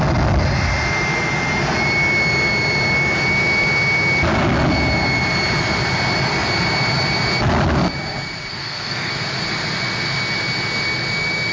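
Jet engine of a jet-powered semi truck running in place: a steady high whine over a loud rush of exhaust. The rush swells at the start, again about four and a half seconds in and again about seven and a half seconds in, then drops back to a steadier level.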